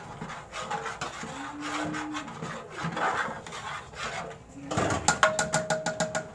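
Raw rice going into a large aluminium pot of simmering millet and dal, with rough rustling and scraping as it is tipped in and worked in by hand. Near the end a spoon stirs briskly against the pot in a quick run of regular scrapes, about eight a second.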